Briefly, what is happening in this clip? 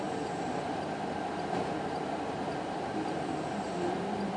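Diesel power packs and hydraulic drive of a self-propelled modular transporter (SPMT) running steadily under load as it creeps a heavy tank along.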